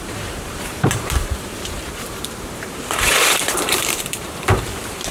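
A large old wooden door being shifted by hand: a sharp knock about half a second in, a scraping rustle around the middle and a duller knock near the end.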